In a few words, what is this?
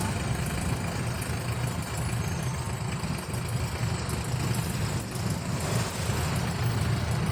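traffic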